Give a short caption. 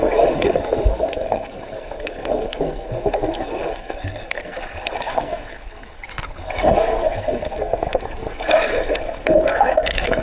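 Water moving around a submerged camera: muffled sloshing and gurgling.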